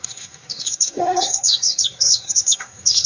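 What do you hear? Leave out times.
Several wild birds calling in a tree: a dense, continuous stream of short high chirps.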